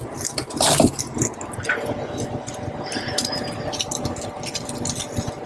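Clear plastic cling wrap crinkling and rustling as it is pulled and folded around a block of raw salmon, with scattered faint clicks and one louder rustle about half a second in.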